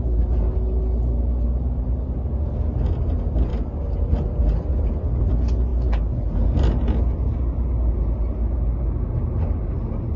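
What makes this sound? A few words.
vehicle ride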